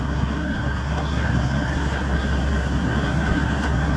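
Tatsuo JP80-8 excavator's diesel engine running steadily while it digs, with a thin steady high tone above the engine note.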